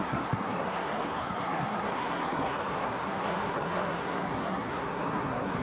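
Steady, even rush of road traffic, with no single vehicle standing out.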